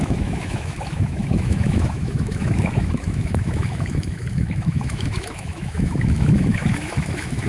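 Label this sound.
wind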